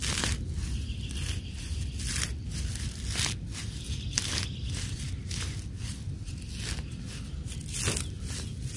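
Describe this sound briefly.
Hand digger cutting a plug through grassy turf and soil: irregular tearing of grass roots and scraping, crunching strokes.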